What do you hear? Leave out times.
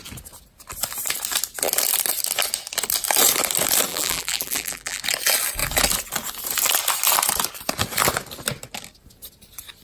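A sealed baseball card pack being torn open and its crinkly wrapper worked by hand.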